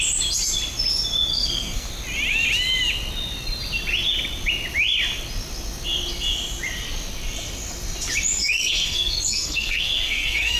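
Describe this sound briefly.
Several wild birds calling: short, arching chirps repeated again and again and overlapping.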